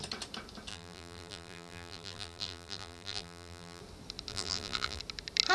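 Password being typed on a computer keyboard: scattered key clicks, then a fast run of keystrokes at about ten a second near the end.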